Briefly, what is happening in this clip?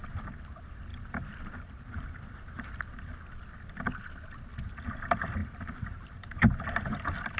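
Choppy sea water slapping and splashing against a kayak's hull as it moves through the waves, with sharp knocks scattered throughout.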